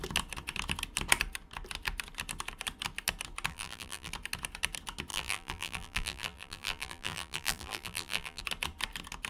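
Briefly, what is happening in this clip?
Fast, continuous typing on a Maxtill TRON G610K RGB V2 full-size mechanical keyboard with Outemu dustproof black switches: a dense stream of key clacks.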